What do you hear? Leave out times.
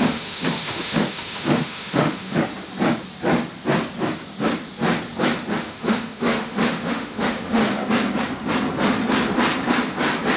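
Two steam saddle-tank locomotives double-heading a passenger train away from a standstill: their exhaust beats chuff steadily.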